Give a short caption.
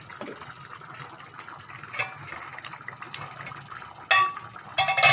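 Steel pots and lids clanking and clattering against each other and the stainless stove top.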